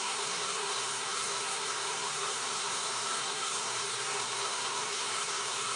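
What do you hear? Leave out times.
Royal upright vacuum cleaner, a rebadged Hoover Tempo, running at full power with its nozzle sealed on an airflow test box, a steady whine with a strong hum.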